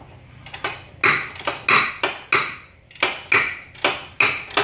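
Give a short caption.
Hand ratchet clicking as it is worked back and forth on a rear suspension bolt.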